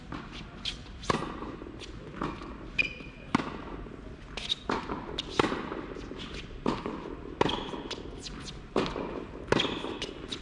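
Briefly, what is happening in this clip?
Tennis balls struck by rackets and bouncing on an indoor hard court during a groundstroke rally.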